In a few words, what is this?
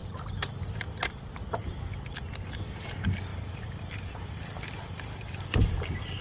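water splash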